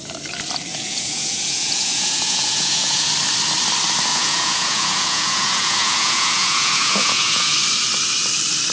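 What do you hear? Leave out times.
Carbonated blue Pepsi poured from a plastic bottle into a glass mason jar, close-miked at the jar's mouth. There is a steady fizzing hiss, and the pitch of the pour rises slowly as the jar fills.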